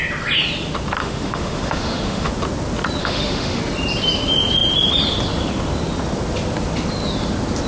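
Tropical forest ambience: a bird gives a few short whistled calls and one longer, held whistle a little after the middle, over a low rumble with a few sharp clicks from the handheld camera. Near the end, a louder, steady hiss takes over.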